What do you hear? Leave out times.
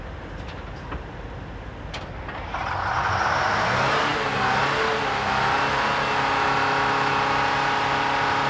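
Detroit Diesel bus engine running after being reprimed from running out of fuel.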